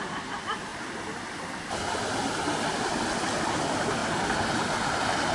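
Mountain stream water running over rocks. It is softer at first, then becomes louder and fuller after a sudden jump about one and a half seconds in.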